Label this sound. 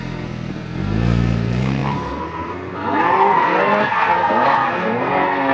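sports car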